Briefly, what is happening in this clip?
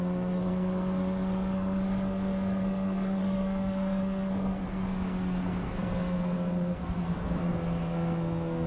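Sport bike engine heard from the rider's seat, running steadily at cruising revs; the note dips briefly and steps to a new pitch a few times as gears are changed, rising or sagging slowly in between.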